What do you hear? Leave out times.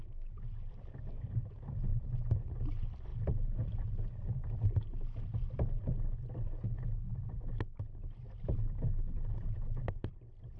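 Kayak being paddled: water splashing and swishing against the hull in a regular rhythm of strokes, with sharp clicks of the paddle knocking against the boat, over a steady low rumble.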